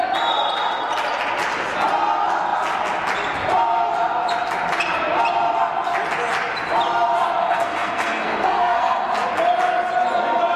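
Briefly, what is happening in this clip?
A handball bouncing on a sports-hall floor amid players' shouts, all echoing in a large hall.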